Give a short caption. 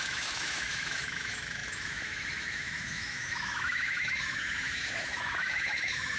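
Insects trilling in a steady high chorus.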